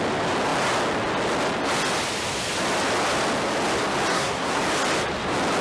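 Steady rush of wind over the microphone of a roller coaster train running at speed on steel track, with the train's running noise mixed in.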